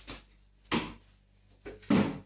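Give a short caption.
A cat batting a small ball about a tiled floor: a run of sharp knocks and clinks.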